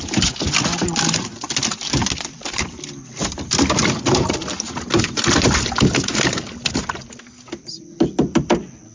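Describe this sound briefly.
Freshly shot fish being handled in a bowfishing boat, thumping and slapping against the metal deck and fish tub in a long run of irregular knocks.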